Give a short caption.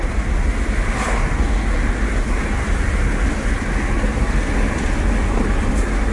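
Steady in-cabin rumble of a Nissan X-Trail under way: tyre and road noise with the engine hum, even throughout.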